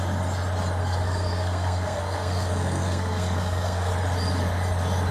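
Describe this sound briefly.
Crawler tractor's diesel engine running steadily under load as it pulls a plow through the soil, with its steel tracks running. It gets gradually louder as the tractor comes close.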